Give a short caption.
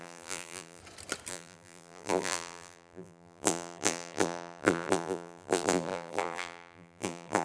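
A small hand-forged axe chopping and splitting kindling off a hard piece of wood on a splitting stump.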